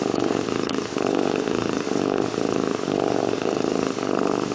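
A domestic cat purring close to the microphone, the purr pulsing evenly about twice a second as it alternates with the cat's in- and out-breaths.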